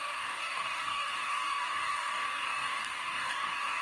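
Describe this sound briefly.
Electric motor of a Philips hand mixer on its stand running steadily with a high whine, its beaters turning through cake batter.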